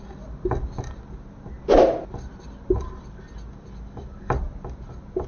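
Marker pen writing on a whiteboard: a string of short, quiet strokes and taps, with one sharper tap about two seconds in.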